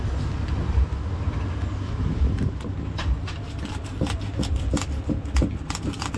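Large knife scraping and cutting a tilapia on a wooden chopping block: a run of quick, sharp scrapes and knocks starting about three seconds in, over a steady low rumble.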